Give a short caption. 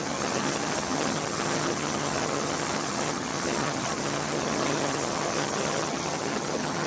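Steady loud rush of airflow over the onboard camera's microphone of a Bixler foam RC plane in flight, mixed with the running noise of its electric motor and propeller.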